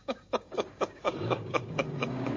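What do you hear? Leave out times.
A loud metal clank with a ringing hum after it, a few more knocks.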